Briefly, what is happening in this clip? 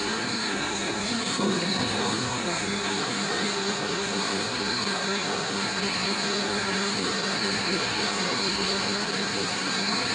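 Pen-style tattoo machine with a cartridge needle running steadily as it works ink into skin, a continuous electric hum.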